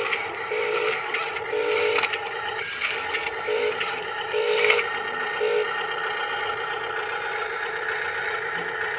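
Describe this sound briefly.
Gravel scraping and clattering as radio-controlled model construction machines push and scoop it, with the whine of their small electric motors.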